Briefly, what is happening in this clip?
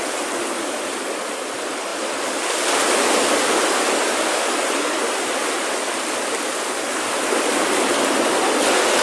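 Small waves breaking and washing up a sandy beach.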